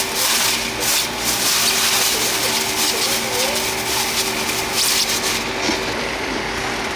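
Steady mechanical hum with a constant low tone. Over it is a hissing, scraping noise that stops about five and a half seconds in.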